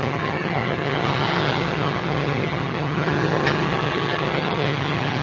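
Indistinct voices of people talking in the background over steady outdoor street noise.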